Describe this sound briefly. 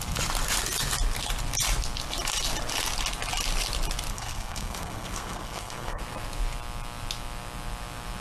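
Foil trading-card pack wrapper being torn open and crinkled in gloved hands.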